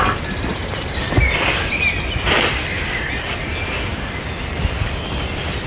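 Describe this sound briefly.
A fan rake scratching and rustling through cut grass on a lawn.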